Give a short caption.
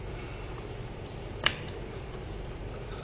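A few small, sharp clicks.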